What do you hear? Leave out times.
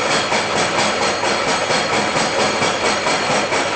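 Vertical milling machine face-milling a metal workpiece held in a vise: the cutter runs steadily through the cut, making a loud, evenly pulsing metal-cutting noise with a thin ringing whine over it.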